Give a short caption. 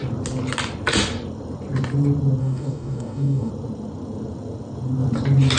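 A tarot deck being shuffled by hand.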